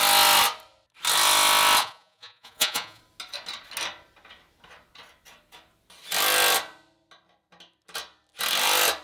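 Milwaukee M18 cordless impact wrench hammering exhaust bolts tight in several short runs of about a second each. Between the runs a hand ratchet clicks as the remaining bolts are snugged down.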